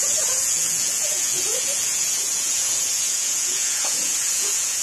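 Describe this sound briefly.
Several aerosol snow-spray cans hissing together in a steady, continuous high-pitched spray.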